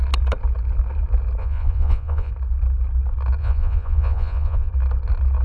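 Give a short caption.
Wind buffeting a GoPro action camera's microphone while mountain biking on a dirt trail: a steady, loud low rumble with the rough rustle of tyres over dirt and gravel.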